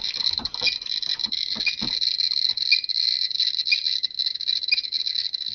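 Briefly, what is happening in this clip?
Geiger counter clicking very rapidly in a dense, continuous stream.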